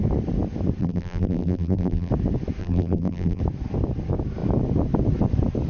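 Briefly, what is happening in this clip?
Steady low rumbling air noise buffeting the phone's microphone.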